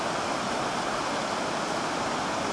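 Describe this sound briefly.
Mountain river rushing over rocks and rapids: a steady, even rush of water.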